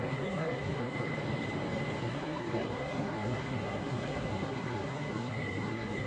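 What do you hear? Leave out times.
An electric multiple unit train passing slowly on a curve.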